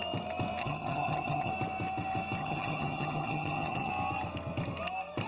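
A supporters' drum beaten in a fast, even roll of about eight strokes a second, with a long held note over it. Both stop about four and a half seconds in, and a single thud follows.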